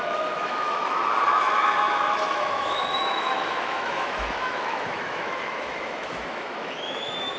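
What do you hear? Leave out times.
Indistinct chatter of many voices in a sports arena, talking over one another.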